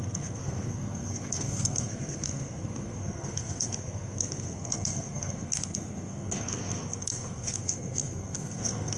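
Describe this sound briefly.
Plastic drinking straws being handled: faint, irregular small clicks and crinkles as cut straw pieces are pushed one after another into a straw stem.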